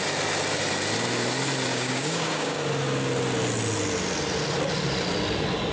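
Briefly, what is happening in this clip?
International Harvester farm tractor's diesel engine running hard under full load while pulling a sled.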